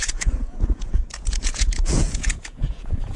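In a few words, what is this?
shotgun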